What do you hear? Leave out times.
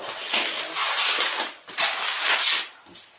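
Thin plastic packaging bag crinkling and rustling as it is handled, in irregular bursts.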